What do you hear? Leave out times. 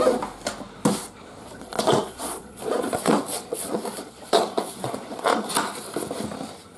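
Cardboard being handled: a carton flap and a smaller cardboard box lifted and slid out of a larger packing box, with irregular scrapes, taps and rustles.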